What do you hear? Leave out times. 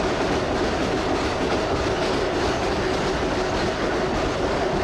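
Ride noise inside a Chicago Rapid Transit 4000-series 'L' car running at a steady speed: a steady whine from the traction motors and gears under the floor, with the wheels clattering on the rails.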